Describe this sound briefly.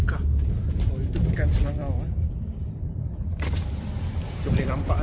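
Road rumble inside a moving car's cabin: the engine and tyres running at a steady cruising speed on a rural road.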